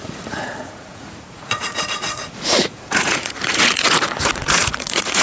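Plastic bag crinkling and rustling as it is handled, from about two and a half seconds in, after a short squeak about one and a half seconds in.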